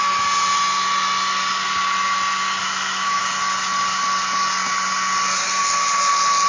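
Hair dryer running steadily to dry a freshly bathed cat's wet fur: a constant rushing of air with a steady high whine.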